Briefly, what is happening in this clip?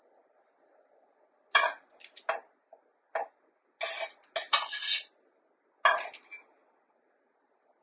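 Skewered dango searing in a lightly greased nonstick frying pan.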